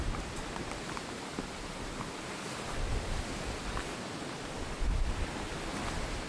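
Strong, gusty wind buffeting the microphone, swelling about three seconds in and again near the end, with a large camping tarp flapping and snapping on its poles.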